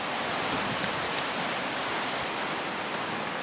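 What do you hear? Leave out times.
Steady rush of surf as waves break on the beach.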